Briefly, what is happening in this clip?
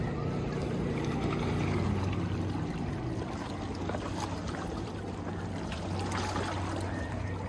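A boat engine running with water splashing.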